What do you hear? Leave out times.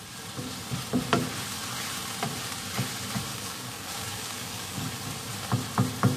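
Minced beef and onion sizzling as they fry in a non-stick pan, with a steady hiss. A wooden spoon stirs them, scraping and knocking against the pan now and then.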